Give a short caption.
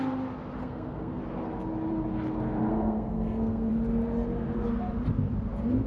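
Audi sports cars running an autocross course: engines revving up and down as they accelerate and brake between the cones.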